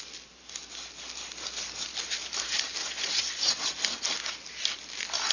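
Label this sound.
plastic wrap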